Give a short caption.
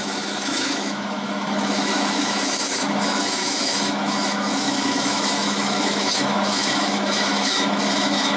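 Wood lathe running while a hand-held turning tool cuts into the spinning wood blank: a continuous scraping of shavings over the steady hum of the lathe.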